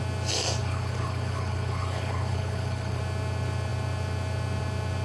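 Steady low electrical hum with a faint steady tone above it, and one brief rush of noise about half a second in.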